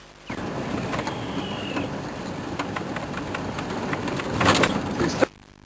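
Open game-drive vehicle running along a rough dirt track, with many rattles and knocks from the bumps. The sound drops out briefly near the start and again near the end.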